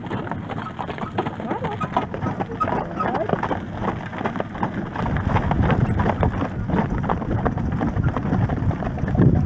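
Hooves of a pair of Friesian horses clip-clopping along a dirt lane while pulling a carriage, mixed with the knocks and rattles of the carriage. There is a louder low rumble near the end.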